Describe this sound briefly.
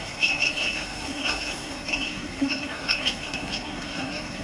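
Crawler bulldozer's steel tracks squealing as it works, a string of repeated high squeals over a low diesel engine hum.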